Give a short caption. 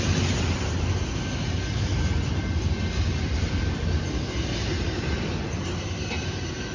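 Diesel freight trains passing close by.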